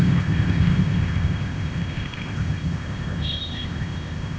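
Steady low hum of an engine running, with one brief high chirp a little before the end.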